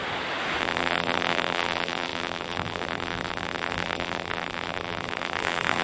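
Steady wash of sea and wind around a small harbour, swelling briefly near the end.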